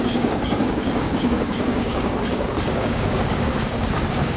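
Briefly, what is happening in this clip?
Steam locomotive hauling a coal train, running steadily and growing louder as it approaches, with a rattle of wagons on the track.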